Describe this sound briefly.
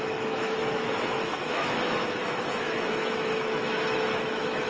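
Arc of an automated roller-arcing welder hard-facing a sugar mill crusher roller: a steady crackling hiss with a faint wavering hum under it.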